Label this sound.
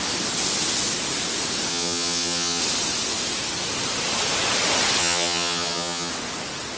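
stream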